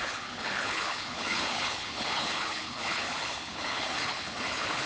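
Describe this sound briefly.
Container freight trains passing at speed over a level crossing, their wagon wheels clattering in an even rhythm over the rail joints.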